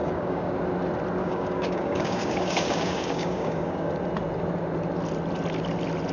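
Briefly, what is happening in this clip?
A boat motor hums steadily.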